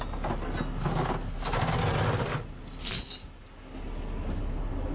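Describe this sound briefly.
Steel safety chains clanking and rattling in irregular bursts as they are pulled out of a tow truck's chain compartment and dropped onto pavement, over the steady low drone of the truck's idling engine while the air system builds pressure.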